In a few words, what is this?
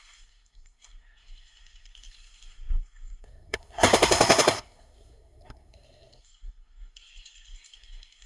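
airsoft gun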